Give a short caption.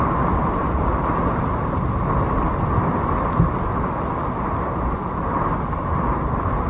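Fast-flowing floodwater rushing, with wind buffeting the microphone, a steady rushing noise.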